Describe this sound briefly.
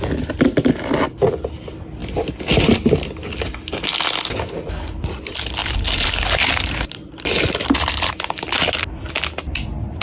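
Unboxing sounds: plastic bags crinkling and cardboard box parts being handled, with scattered light taps and clicks of small plastic pieces.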